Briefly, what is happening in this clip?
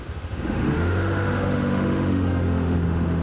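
Scooter engine pulling away.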